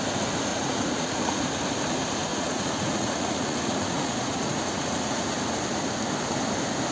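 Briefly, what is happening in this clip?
Rain-swollen stream water pouring over a small drop and rushing through a stone-walled channel: a loud, steady rush of falling and churning water.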